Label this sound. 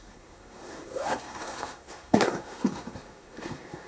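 bag fabric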